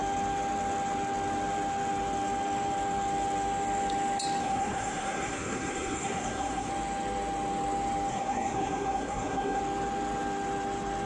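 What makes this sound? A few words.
hum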